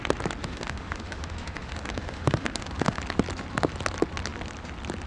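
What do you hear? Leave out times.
Heavy rain pouring steadily, dotted throughout with irregular sharp taps of drops striking close by.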